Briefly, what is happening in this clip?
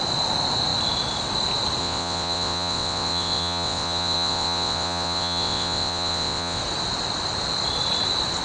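Steady high-pitched chorus of crickets and other insects in woodland.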